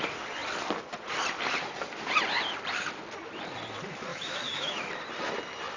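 Radio-controlled model rally cars driving through snow, their small motors whining up and down in pitch as they speed up and slow, with faint scraping and clicks.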